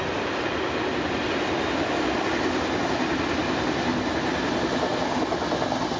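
Intercity passenger coaches running past at speed: a steady, loud rolling rumble of steel wheels on rail.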